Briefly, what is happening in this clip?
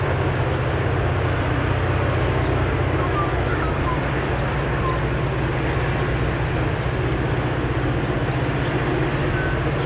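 Birds calling over a quiet background.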